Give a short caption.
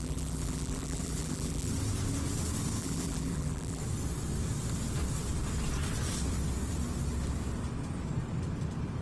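Scania OmniLink city bus with a 9-litre diesel.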